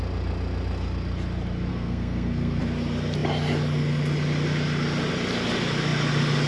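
Swapped-in Honda VTEC four-cylinder engine idling steadily just after a cold start, warming up.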